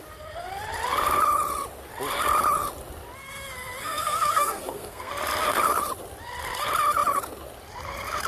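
Oxidean Oxi-digger 34-inch RC outrigger boat's brushless motor whining at high speed in repeated bursts of throttle, each a rising whine that levels off and wavers as the hull skips, with the hiss of spray from the propeller between them.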